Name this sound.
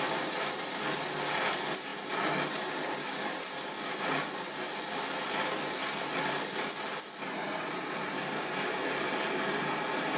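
welding torch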